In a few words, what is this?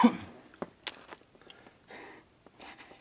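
cough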